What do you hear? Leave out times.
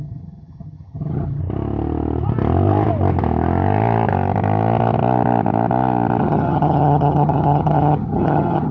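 Trail bike engine revving hard under load on a muddy uphill climb.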